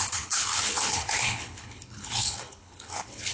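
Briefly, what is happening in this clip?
Children chewing pani puri, the crisp fried puri shells crunching between their teeth in quick, irregular crackles.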